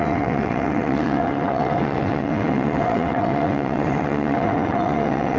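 Belt conveyor in a cement packing plant carrying filled cement bags, its belt and rollers running steadily with a short whine that comes and goes every second or two.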